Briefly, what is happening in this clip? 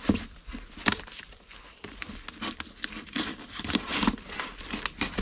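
Cats eating dry kibble: irregular crunching and small clicks of chewing, with pieces knocking on a plastic tray and an occasional dull knock.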